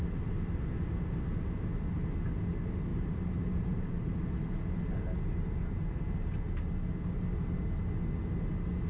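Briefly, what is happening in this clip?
Cabin noise of a Boeing 787-9 airliner on final approach: a steady, even rumble of engine and airflow heard inside the cabin, with a faint steady whine above it.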